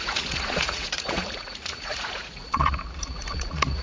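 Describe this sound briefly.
Water sloshing and scattered small clicks at the edge of a pond, under a steady thin high-pitched tone.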